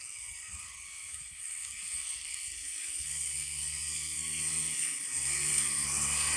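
ATV (quad bike) engine running and getting steadily louder as the quad comes closer, over a steady high hiss. The engine note dips out briefly about four and a half seconds in.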